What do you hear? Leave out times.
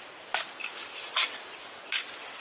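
A steady, high-pitched chorus of crickets and other insects.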